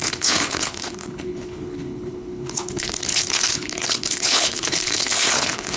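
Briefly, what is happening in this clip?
Foil trading-card pack wrappers crinkling and tearing as packs are ripped open and the wrappers crumpled. The sound comes in repeated bursts with brief lulls.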